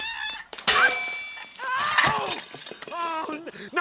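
A sharp crash with shattering glass about a second in, among high wordless screams and cries.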